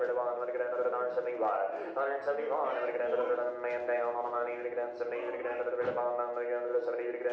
Saint-Joseph, Missouri, États-Unis - Cattel Sale in Saint-Joseph, Missouri (USA)
A man is talking during the sale of the cattle in Saint Joseph, Missouri.
The cattle is passing by, people are bidding and buying the cows by auction.
Sound recorded by a MS setup Schoeps CCM41+CCM8
Sound Devices 788T recorder with CL8
MS is encoded in STEREO Left-Right
recorded in may 2013 in Saint Joseph, Missouri (USA).
St. Joseph, MO, USA, 15 May 2013, 09:01